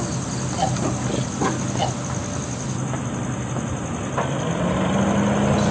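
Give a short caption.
Steady chorus of insects, a shrill pulsing buzz.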